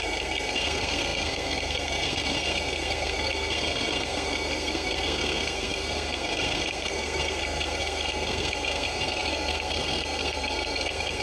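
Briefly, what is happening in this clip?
Hitachi DK225A-14 two-platter 2.5-inch hard drive seeking continuously under the hdmotion test: the head actuator chatters in rapid ticks over the steady whir of the spinning platters.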